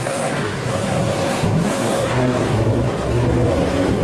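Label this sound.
buggy engine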